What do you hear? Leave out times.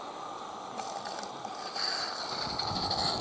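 16mm-scale garden railway goods train rolling past, its wheels running and clicking over the track, with a steady whine running through it. It swells as the wagons pass close.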